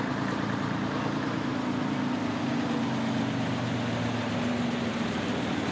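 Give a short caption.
Vintage AEC lorry engines running as the lorries move slowly past.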